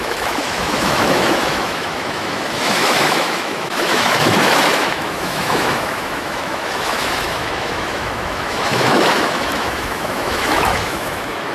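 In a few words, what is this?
ocean waves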